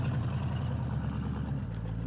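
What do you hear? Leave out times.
Early-1970s Ford Mustang's 351 Windsor V8 running at low revs through its exhaust as the car rolls away slowly.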